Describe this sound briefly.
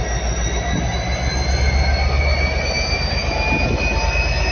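Class 57 diesel-electric locomotive pulling away under power.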